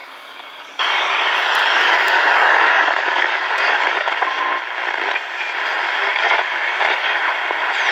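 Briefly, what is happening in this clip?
Hitachi Hi-Phonic WH-888R portable radio's speaker hissing with static while being tuned.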